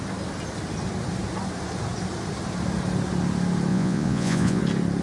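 A steady engine hum that grows louder from about halfway through.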